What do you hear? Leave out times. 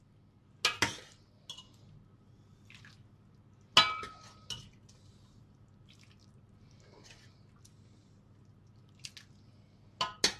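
Steel soup ladle knocking and clinking against a stainless-steel pot and a bowl as soup is ladled out, a handful of sharp knocks.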